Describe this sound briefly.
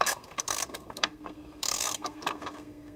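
Hand ratchet driving a socket onto a nut.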